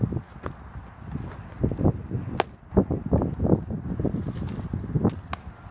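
Wind buffeting the microphone with low rustling, broken by sharp smacks of a pitched baseball landing in a catcher's mitt, one midway through and the sharpest just before the end.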